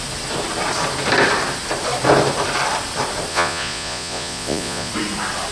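Scattered light knocks, clicks and rustling from hands handling things under a car's raised hood, the sharpest knock about a second in.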